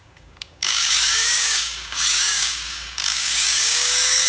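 Hitachi 100 V electric screwdriver run on its trigger three times after about a second of quiet. Each time the motor whine rises as it spins up and drops away quickly when the trigger is let go, as its brake stops it. The last run is longer and holds its speed.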